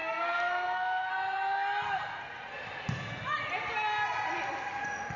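Volleyball rally in a gym: players' drawn-out shouts and calls, with a sharp ball hit about two and a half seconds in.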